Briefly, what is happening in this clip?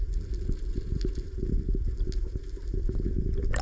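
3 hp outboard motor running at a steady hum, with irregular knocks throughout.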